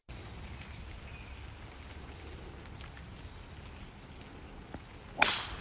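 Steady outdoor background hiss with no speech, then a single sharp, loud crack near the end.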